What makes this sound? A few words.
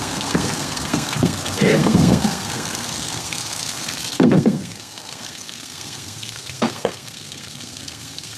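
draining water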